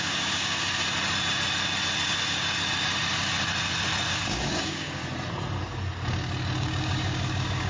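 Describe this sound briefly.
Ram pickup's Cummins turbo-diesel inline-six idling, heard close at the tip of its aftermarket exhaust.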